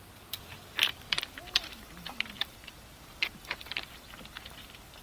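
Irregular sharp clicks and crunches, several short clusters between about a half and four and a half seconds in, with a few faint short pitched calls among them.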